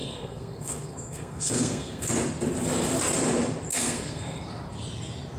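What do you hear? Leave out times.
Thin sheet-metal squares being scraped and shifted on a workbench while their corners are marked out. Light scratching and tapping.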